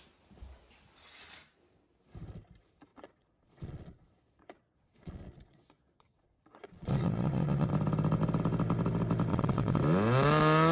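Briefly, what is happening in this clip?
A few quiet knocks and rustles of clothing.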